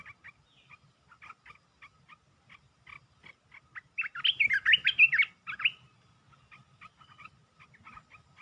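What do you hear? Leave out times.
Olive-winged bulbul singing in bursts of quick, bubbly chattering phrases.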